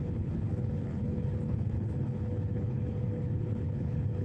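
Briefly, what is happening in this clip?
Cabin noise of an Airbus A319 on approach, heard from a window seat beside the engine.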